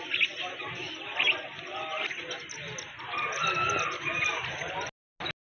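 Caged chickens clucking, with a rooster crowing in a long drawn call about halfway through, over a background of voices. Near the end the sound breaks up into short choppy fragments with silent gaps.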